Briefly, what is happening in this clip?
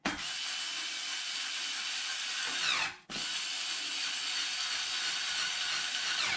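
Cordless screwdriver driving screws into a metal bed frame.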